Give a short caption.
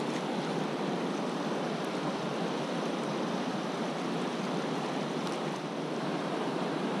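Steady rush of river rapids spilling over rock ledges close by: an even wash of white water.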